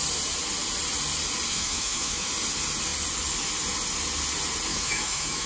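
Steady hiss of steam blowing out of the open cylinder cocks of a D&RGW C-19 narrow-gauge 2-8-0 steam locomotive.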